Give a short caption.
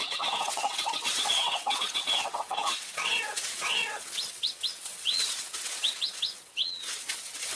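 White-breasted waterhen (ruak-ruak) calls used as a lure: repeated harsh croaking calls mixed with short hooked notes.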